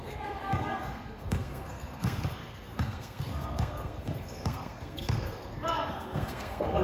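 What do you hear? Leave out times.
A basketball being dribbled on a hard court, a string of uneven bounces.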